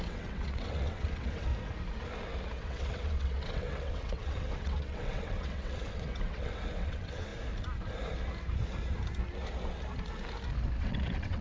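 Wind buffeting a bike-mounted action camera's microphone as a steady low rumble, over the noise of fat tyres rolling on a dirt road during a climb.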